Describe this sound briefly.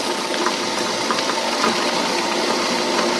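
Robot Coupe commercial food processor running as chickpeas are poured through its feed tube onto the spinning blade: a steady churning rush with scattered small ticks of chickpeas hitting the blade and bowl.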